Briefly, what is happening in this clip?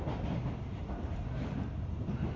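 Running noise heard from inside an SMRT C151B electric metro train on the move.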